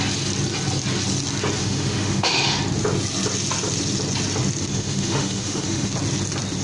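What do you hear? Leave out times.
Salmon roll sizzling in a non-stick frying pan on a gas burner, with a steady low hum underneath and a few light clinks of the pan.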